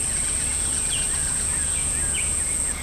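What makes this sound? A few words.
insects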